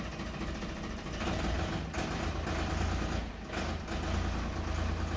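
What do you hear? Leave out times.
Diesel tractor engine running steadily.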